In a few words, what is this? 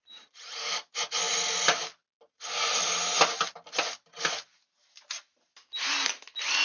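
power drill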